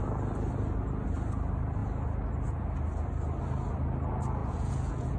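Steady low outdoor rumble, even in level, with a faint tap about four seconds in.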